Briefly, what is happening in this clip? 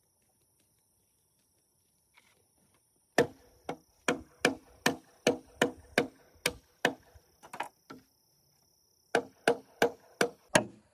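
Machete chopping into a thick green bamboo culm.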